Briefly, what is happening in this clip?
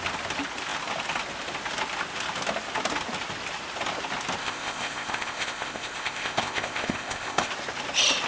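Steady rain falling.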